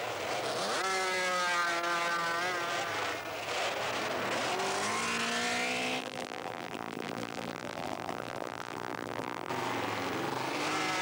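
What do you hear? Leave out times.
Racing motorcycle engines running hard.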